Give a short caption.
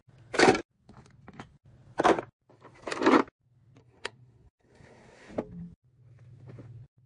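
Handled plastic toys knocking and clattering in a string of short separate bursts.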